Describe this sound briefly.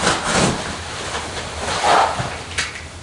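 A large cardboard shipping box being cut and torn open at its top: irregular scraping, ripping and rustling of cardboard and packing tape in short bursts, several sharper than the rest.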